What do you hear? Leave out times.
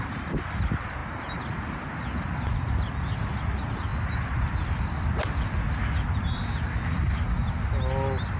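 A golf iron (a 9-iron) striking the ball.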